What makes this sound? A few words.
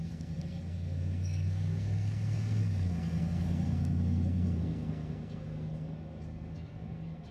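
car, songbird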